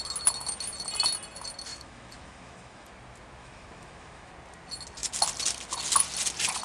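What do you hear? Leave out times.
Dogs running and scrambling after a ball on a concrete floor.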